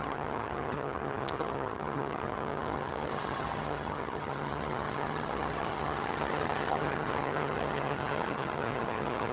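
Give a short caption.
Steady outdoor background noise with a low, shifting hum like distant road traffic, and a few faint clicks.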